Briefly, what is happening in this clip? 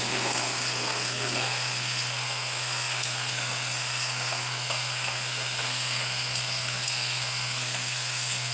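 Steady rain falling, an even hiss with scattered sharp ticks of individual drops.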